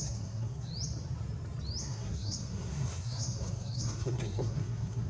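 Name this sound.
bird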